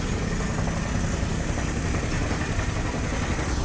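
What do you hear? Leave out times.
Turbocharged kei-car engine in a classic Mini, newly wired and just started, idling steadily.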